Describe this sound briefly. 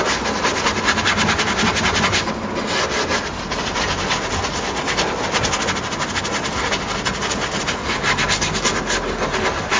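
Soft-bristle detailing brush scrubbing a degreaser-foamed plastic car door handle: steady, scratchy rubbing made up of rapid back-and-forth strokes.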